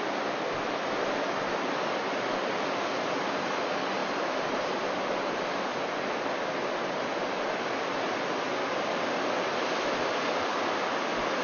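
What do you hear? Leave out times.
Ocean surf breaking on a beach, heard as a steady, even roar.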